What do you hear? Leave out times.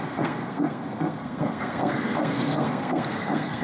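Hudswell Clarke 0-6-0 saddle-tank steam locomotive starting a train.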